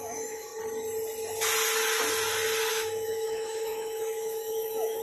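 Pulp-molding egg-tray forming machine running with a steady whine. About one and a half seconds in, a loud hiss of air lasts a second and a half while the forming mould works in the pulp tank.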